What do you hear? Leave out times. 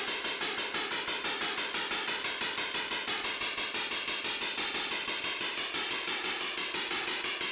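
VersaTron shockwave therapy handpiece firing against a dog's hip: a rapid, even train of loud sharp snaps from the electrohydraulic spark discharges delivering the treatment pulses, unbroken throughout.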